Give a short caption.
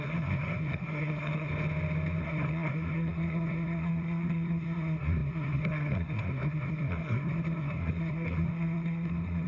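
Race car engine heard from inside the cockpit, running continuously at steady revs.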